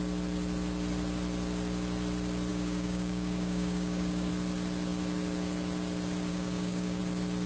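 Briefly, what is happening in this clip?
Steady electrical mains hum with a buzzy edge and a faint hiss underneath, unchanging throughout.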